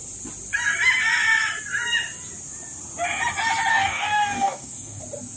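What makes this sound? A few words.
rooster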